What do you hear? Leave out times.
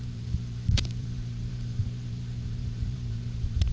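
Steady low electrical hum from the aquarium's running equipment.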